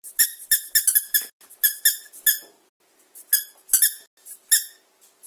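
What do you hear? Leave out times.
Squeaky toy ball squeezed by hand again and again, giving short, sharp squeaks of the same pitch each time.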